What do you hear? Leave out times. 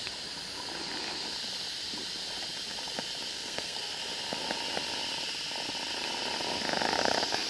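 A black nylon food bag rustling in bursts as hands press the air out of it and fold it shut to make it airtight.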